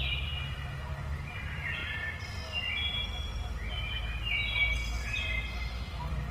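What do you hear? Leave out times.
Several songbirds singing, short overlapping phrases of quick stepped notes one after another, over a low steady rumble.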